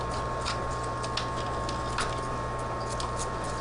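A chopstick teasing apart the wet roots of a crabapple seedling: a few faint, scattered ticks and scratches over a steady low hum.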